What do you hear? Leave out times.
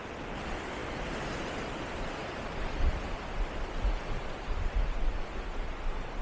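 Steady hiss of ocean surf with wind gusting on the microphone.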